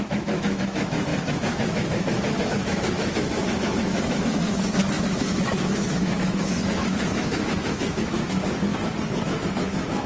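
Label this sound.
steam locomotive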